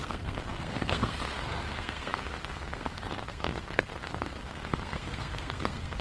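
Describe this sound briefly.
Steady rain falling, a dense patter of drops on the pavement and surfaces around, over a steady low rumble.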